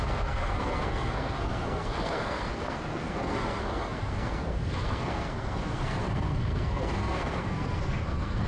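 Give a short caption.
Wind buffeting the microphone in gusts, over small surf waves washing up on a sandy beach.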